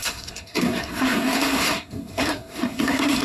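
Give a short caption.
Parts of a stainless steel camp wood stove clinking, knocking and rubbing against each other as they are handled and unpacked.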